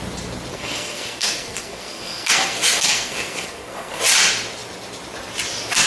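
Boxer dog playing with a plush toy on a hard floor: about six short scuffs and swishes, spread out, as the toy is mouthed, tossed and dragged.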